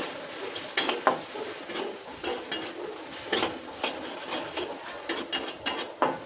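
Metal spatula scraping and clinking against a metal kadhai (Indian wok) while stirring frying onions and masala, in irregular strokes several times a second.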